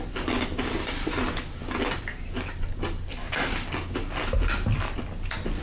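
Irregular small clicks and crackles of people crunching a dry snack mix of croutons, half-popped corn and edamame beans and handling clear plastic snack trays, with a plastic water bottle being drunk from.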